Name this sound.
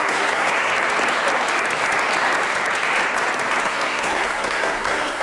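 audience applause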